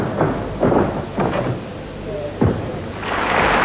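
A gymnast's vault: a few thuds as she hits the springboard and the vaulting horse, then a single heavier thud as she lands on the mat about two-thirds of the way through. Crowd applause swells up right after the landing.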